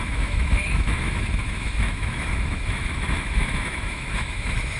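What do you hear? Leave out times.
Wind buffeting the microphone and water rushing past the hulls of an EDEL 35 sailing catamaran moving fast in gusty wind.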